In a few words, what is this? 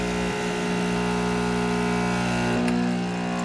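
espresso machine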